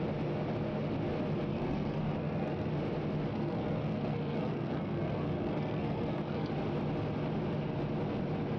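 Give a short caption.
Claas Lexion combine harvester running steadily and loudly, a constant engine drone over the noise of its machinery, while it unloads shelled corn through its unloading auger into a grain cart running alongside.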